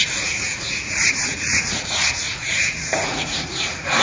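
Whiteboard eraser wiped in repeated rubbing strokes across a whiteboard, a few strokes a second, clearing marker writing.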